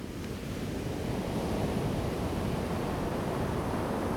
太麻里海岸, 太麻里鄉台東縣 Taiwan - Sound of the waves
Sound of the waves, Beach
Zoom H2n MS+XY
Taitung County, Taiwan, 5 April 2018, ~16:00